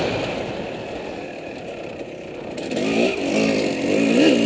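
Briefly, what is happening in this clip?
Off-road dirt bike engine at race pace.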